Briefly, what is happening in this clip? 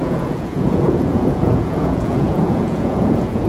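Heavy rain pouring down, loud and low-pitched.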